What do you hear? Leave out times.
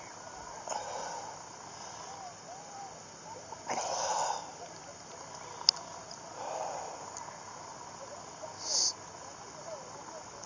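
Lake water gurgling and lapping right at a camera held at the surface of calm water, with small bubbly pops throughout.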